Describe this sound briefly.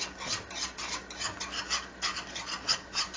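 Small metal whisk beating acorn starch and water in a nonstick frying pan, its wires clicking and scraping against the pan as the mixture thickens.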